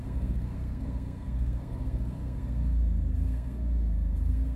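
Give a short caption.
An RV's onboard propane generator trying to start.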